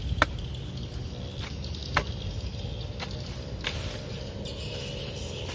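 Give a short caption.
Long-handled hoe blade chopping into dry soil.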